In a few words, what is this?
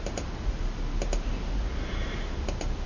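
computer mouse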